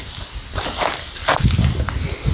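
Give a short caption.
Footsteps on dry, stony ground, with uneven low thuds and a few sharp crunches of dry grass and gravel underfoot.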